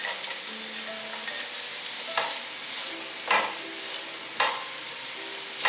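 Diced carrot and king oyster mushroom stir-frying in hot oil: a steady sizzle, with the spatula scraping through the pan four times, about once a second, in the second half.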